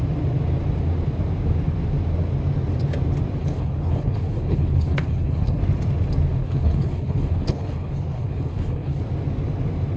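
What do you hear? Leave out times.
Car driving on a city road: steady low engine and tyre rumble.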